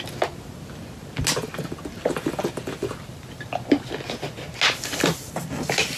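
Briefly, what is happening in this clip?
Plastic water bottle crinkling and clicking as it is handled and drunk from, in scattered sharp crackles with quiet gaps between.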